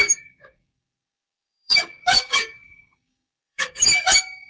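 Greenworks push reel mower's blades squeaking as the reel is turned by hand against the freshly tightened bed knife, metal rubbing on metal: a short squeak at the start, then two quick runs of about three squeaks at about two and four seconds in. It is the dry squeak of tight reel-to-bed-knife contact, which goes away once mowing wets the blades or with a spray of WD-40.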